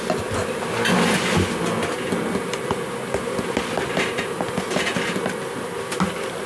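Light sharp taps and knocks of a plastic flour container against a plastic measuring cup as flour is poured and shaken into it, over a steady buzzing hum.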